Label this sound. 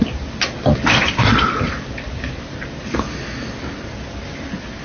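chewing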